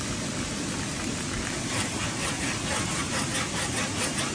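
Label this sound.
water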